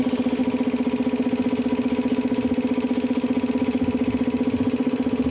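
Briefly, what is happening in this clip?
Elgi 3 HP two-cylinder reciprocating air compressor, belt-driven by its electric motor, running steadily while it pumps the receiver tank up toward 10 kg/cm². It runs smooth and even, with no knock from the crank.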